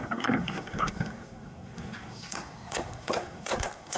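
Glossy slime being worked by hand: soft squishing early on, then a quick run of about five sharp clicks and pops in the last second and a half as the slime is pressed.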